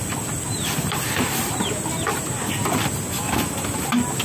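Scattered short clucks of chickens and small bird chirps, the loudest a short sound about four seconds in.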